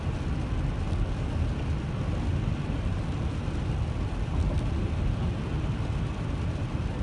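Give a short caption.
Steady low road rumble of a car driving on a wet highway, heard from inside the cabin, with tyre and engine noise.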